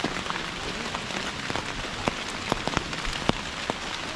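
Heavy rain falling steadily, an even hiss with individual drops tapping sharply close by at irregular moments.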